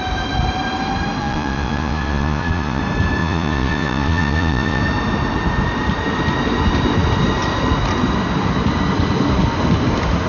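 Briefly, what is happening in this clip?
Southeastern Highspeed Class 395 electric multiple unit moving off along the platform. Its traction motors give a whine that rises slowly in pitch as it gathers speed, over a low rumble of wheels on the rails.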